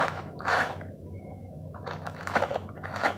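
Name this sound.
dog grooming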